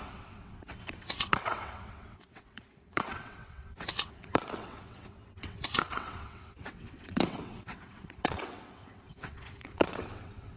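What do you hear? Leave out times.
Cricket bat striking balls in a practice net.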